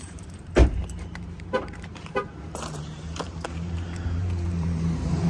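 A car door slams shut about a second in, followed by a few light clicks. A vehicle engine hums steadily and grows louder toward the end.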